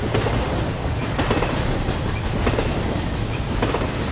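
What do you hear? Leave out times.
Double-stack intermodal freight train rolling past.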